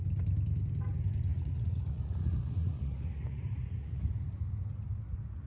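A car driving past at a car show, its sound swelling and fading around the middle, over a steady low rumble.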